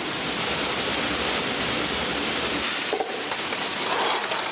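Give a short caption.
Food-factory production-line machinery running with a dense, steady mechanical noise and frequent clattering and knocking.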